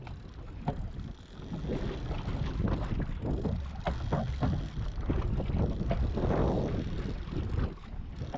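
Wind rumbling on the microphone aboard an open fishing boat, with occasional short knocks.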